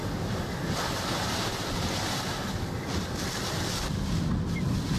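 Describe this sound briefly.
Hurricane-force wind and heavy rain: a loud, steady rush of noise, with wind buffeting the microphone.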